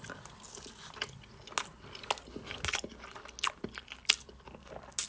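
A person chewing a mouthful of fried chicken drumstick close to the microphone: irregular short crunches and clicks of chewing.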